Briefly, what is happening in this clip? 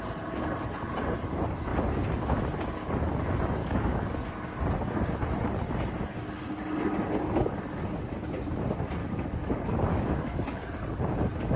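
Class 55 Deltic locomotive's two Napier Deltic two-stroke diesel engines working hard at the head of the train, heard from an open coach window, with the coaches' wheels running and clicking on the rails and wind on the microphone.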